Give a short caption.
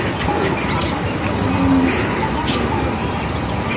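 Birds chirping over a low steady outdoor background.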